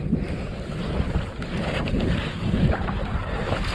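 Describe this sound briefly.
Wind buffeting the microphone and sea water slapping against a kayak hull, with a few faint knocks.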